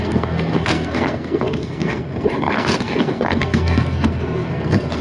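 Cardboard shipping box being handled and its cut flaps pulled open by hand: irregular scraping, rustling and light tapping of cardboard.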